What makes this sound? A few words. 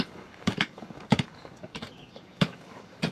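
clicking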